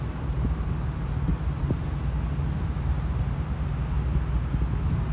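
Steady low rumble of idling semi-truck diesel engines, with a few faint knocks in the first two seconds.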